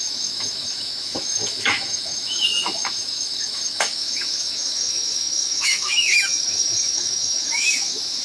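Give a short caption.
A steady chorus of night crickets, a continuous high trill.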